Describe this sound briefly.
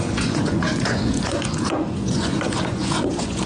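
A chocolate Labrador chewing and crunching raw meat and bone.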